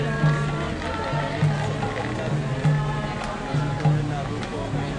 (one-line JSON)
{"title": "Pl. du Président Thomas Wilson, Toulouse, France - Hare Krishna in the park", "date": "2022-06-11 18:00:00", "description": "Hare Krishna in the park\nCaptation : ZOOMH6", "latitude": "43.60", "longitude": "1.45", "altitude": "154", "timezone": "Europe/Paris"}